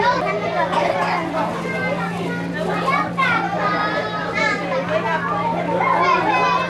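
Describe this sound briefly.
A group of young children chattering and calling out over one another, mixed with adult talk, with a steady low hum underneath.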